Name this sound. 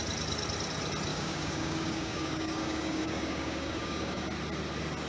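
ice resurfacer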